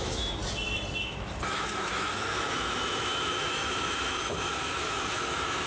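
Electric mixer-grinder blender starting about one and a half seconds in and running steadily with a high whine, blending milk and fruit for a milkshake.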